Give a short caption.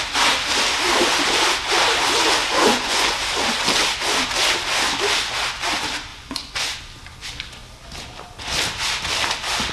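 Long-handled scrub brushes working shampoo foam into a wet rug's pile, in back-and-forth strokes.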